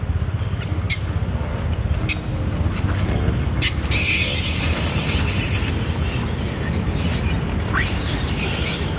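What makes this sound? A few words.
macaque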